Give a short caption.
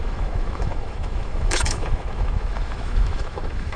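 Pickup truck driving on a rough dirt road.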